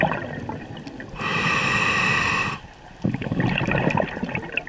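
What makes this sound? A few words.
scuba regulator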